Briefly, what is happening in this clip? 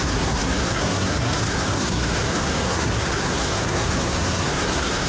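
Rain falling steadily, an even hiss that holds without a break.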